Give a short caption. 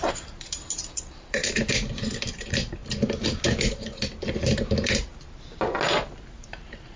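Small metal lock-picking tools, a hook pick and a tensioning wire, clinking and rattling as they are picked up from among other metal tools on the bench. The sound is a run of sharp metallic clicks and jingles.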